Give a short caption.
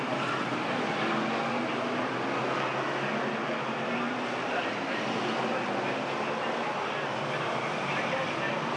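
A pack of BriSCA F1 stock cars racing on the oval, their V8 engines running hard together in a dense, continuous noise, with engine notes repeatedly rising and falling as the cars accelerate out of the bends.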